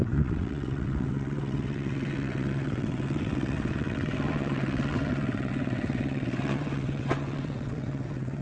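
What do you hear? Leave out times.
A small engine hums steadily.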